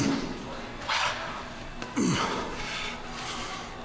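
A man's strained grunts and forceful breaths while pressing heavy dumbbells close to failure. There is a falling grunt at the start, a sharp exhale about a second in, and another falling grunt just after two seconds.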